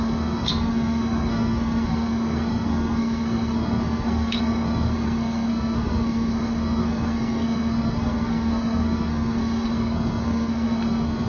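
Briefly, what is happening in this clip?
Outdoor air-conditioner condenser unit running with a steady hum, and a few faint clicks along the way.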